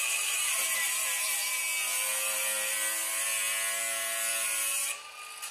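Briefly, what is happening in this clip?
Small angle grinder with a cut-off wheel starting up and cutting through the steel cab mount on the truck's frame. Its high whine sags in pitch several times as the wheel bites into the metal under load and climbs back as it eases off, over a steady hiss of cutting.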